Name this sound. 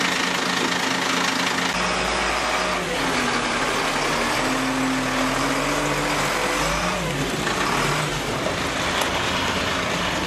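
garbage truck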